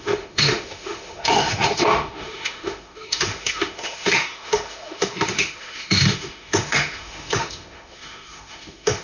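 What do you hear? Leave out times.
Kitchen utensils clinking and knocking against bowls and pots.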